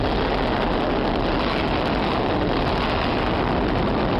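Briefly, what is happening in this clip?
New York City subway train running at speed, heard from inside the car: a loud, steady rumble of wheels on rails.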